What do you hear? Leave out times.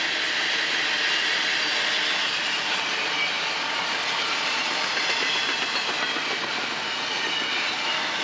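Freight cars of a Florida East Coast Railway train rolling steadily past on the track: continuous wheel-on-rail noise and clatter, with a faint high wavering squeal from the wheels.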